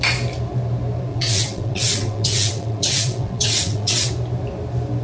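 Charlotte Tilbury Airbrush Flawless Setting Spray, a pump-mist bottle, spritzed onto the face seven times. Each spritz is a short hiss: one comes just after the start, then six quicker ones about half a second apart.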